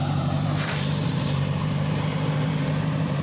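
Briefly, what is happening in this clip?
JCB backhoe loader's diesel engine running steadily as the backhoe arm digs.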